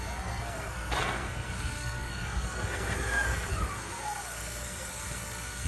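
Steam locomotive standing with steam hissing steadily. A short sharp sound comes about half a second in, and a falling tone around the middle.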